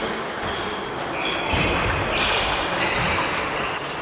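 Table tennis balls clicking off bats and tables in quick, irregular strokes, from rallies at several tables at once in a large hall, with a background hum of voices and a couple of low thuds.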